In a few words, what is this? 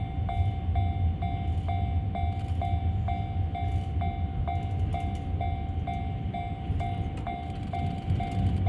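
train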